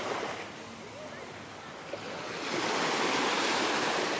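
Surf washing onto the beach, a steady rush that swells louder a little under three seconds in.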